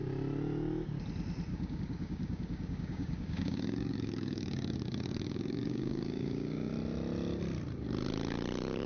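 Honda CB500F's parallel-twin engine pulling up through the gears under a helmet camera. Its pitch climbs, drops back at each shift and climbs again, with a marked dip and recovery about seven and a half seconds in, over wind rush on the microphone.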